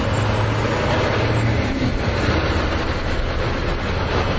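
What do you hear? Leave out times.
Heavy truck engine running steadily.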